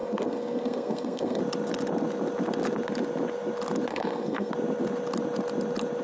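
Hands handling the wiring and plastic housing of an opened blender base, with the motor stopped: scattered clicks, taps and rustling, a few sharper knocks in the second half, over a steady faint hum.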